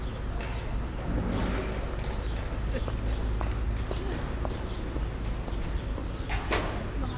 berlin: liberdastraße - the city, the country & me: construction site for a new supermarket
construction works
the city, the country & me: may 29, 2012